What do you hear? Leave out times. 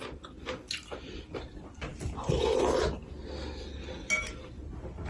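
Metal spoon and fork clinking and scraping in a ceramic soup bowl, with eating sounds from mouthfuls of soup.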